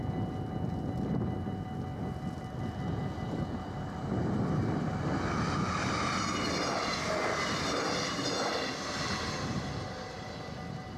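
Level-crossing warning bell ringing steadily while the barriers are down, over a low wind rumble on the microphone. From about four and a half seconds in, a broad rushing noise swells up, peaks, and fades away by about nine and a half seconds in.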